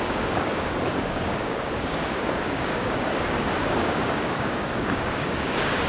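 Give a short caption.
Rough surf and wind buffeting the microphone: a steady rush of breaking waves that surges louder a few times.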